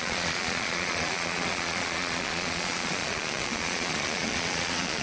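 A waterfall rushing: a steady, even wash of falling water with no breaks.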